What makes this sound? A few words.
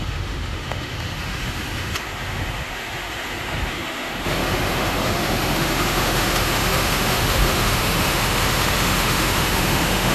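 truck engine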